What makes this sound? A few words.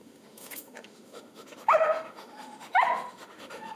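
dog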